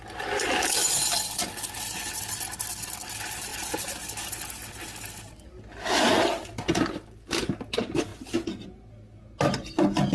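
Roasted coffee beans poured from a plastic bag into the stainless steel cup of an electric coffee grinder, a continuous pour for about five seconds. Then the plastic bag rustles, and near the end a few sharp clicks as the clear plastic lid is fitted onto the grinder.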